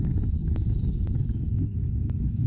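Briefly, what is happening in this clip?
Turbocharged diesel engine of a Thai long-tail racing boat running hard at speed.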